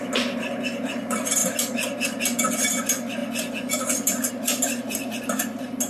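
A metal utensil clinking and scraping irregularly against a saucepan as water and sugar are stirred together to dissolve for a syrup. A steady low hum runs underneath.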